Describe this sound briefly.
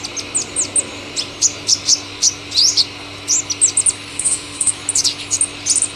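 Purple sunbird singing: high, fast trills alternate with runs of sharp rising chirps, ending in a long run of quick short notes.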